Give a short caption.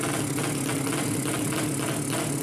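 Single-cylinder four-stroke engine of a Yamaha Jupiter-based 185 cc drag bike, idling steadily.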